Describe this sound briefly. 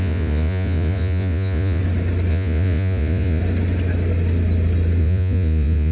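Heavy diesel engines of a Komatsu crawler bulldozer and a dump truck working under load, a steady low drone.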